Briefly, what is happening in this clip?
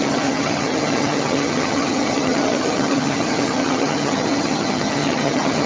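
Horizontal boring mill running steadily, giving a whirring machine noise.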